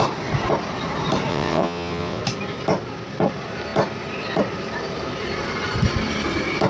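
Heavy chopping knife hacking a country chicken into pieces on a wooden log block: a run of sharp chops, roughly two a second, with a short break about four and a half seconds in.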